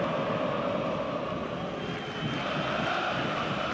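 Steady stadium ambience under a football broadcast: an even wash of crowd-like noise with no single event standing out. A faint, thin high tone runs through the second half.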